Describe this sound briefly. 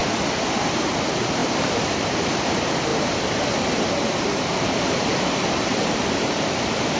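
Probiy waterfall on the Prut River: white water rushing steadily over rock ledges, a loud, even noise of falling and churning water.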